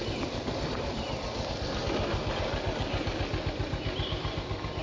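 An engine running steadily with a low, rapid pulsing beat, with short faint bird chirps over it.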